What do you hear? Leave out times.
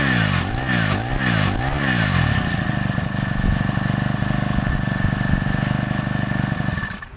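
Robin four-stroke brush cutter engine idling.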